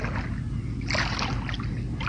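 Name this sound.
water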